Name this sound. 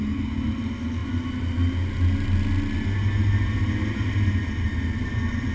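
car engine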